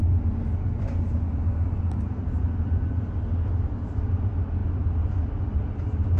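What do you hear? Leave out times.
Steady low rumble of a bus riding along, heard from inside the cabin, with a few brief knocks or rattles.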